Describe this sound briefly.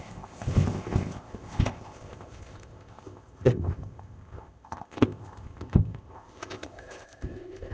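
Knocks and clunks of gear being handled and loaded into a pickup truck's back seat.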